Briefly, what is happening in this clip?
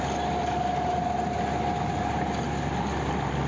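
Self-propelled combine harvester running as it cuts and threshes rice: a loud, steady engine and machinery drone with a continuous whine over it.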